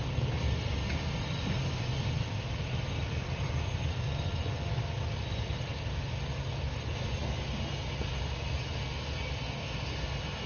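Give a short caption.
Steady hiss and low rumble of background noise, with a few faint knocks in the latter half.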